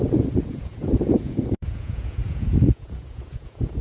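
Wind buffeting a phone's microphone in uneven gusts, with the sound cutting out for an instant just under two seconds in.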